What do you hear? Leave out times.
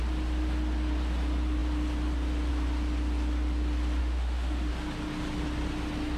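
A fishing boat's engines running steadily under way: a deep, constant rumble with a whining tone that shifts pitch a couple of times.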